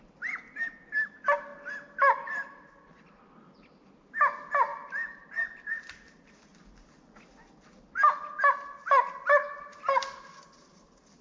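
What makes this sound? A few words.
dog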